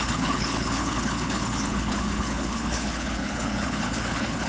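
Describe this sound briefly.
Heavy diesel earthmoving machinery running steadily under work.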